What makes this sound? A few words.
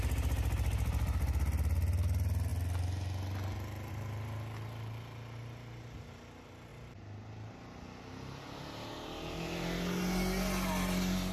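motorcycle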